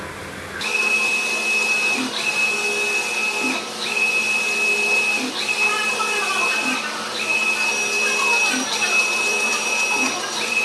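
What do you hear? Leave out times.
Wide-format banner printer running, its print-head carriage shuttling across the media.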